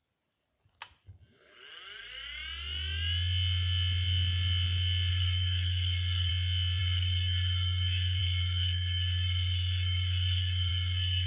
Sound effects > Objects / House appliances
hd-on
A broken hard disk spinning powered on.